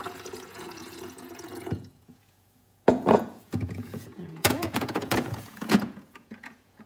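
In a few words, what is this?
water tank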